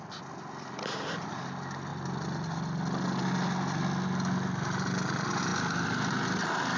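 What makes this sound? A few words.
ATV engine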